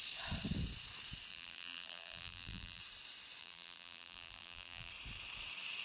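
Speckled rattlesnake (Crotalus mitchellii pyrrhus) rattling its tail in a steady, unbroken high buzz: a defensive warning from a snake that feels threatened as it retreats into the rocks.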